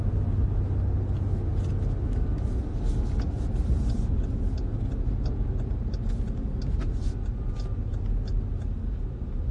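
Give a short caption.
Car engine and road rumble heard from inside the cabin.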